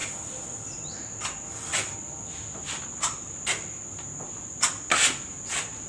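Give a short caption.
Metal putty knife clicking and scraping in short irregular strokes as white putty is loaded onto it and spread along an edge.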